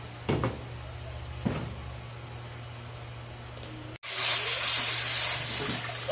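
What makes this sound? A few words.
knife chopping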